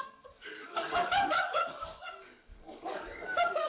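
A group of young men laughing in two bursts, with a few words mixed in.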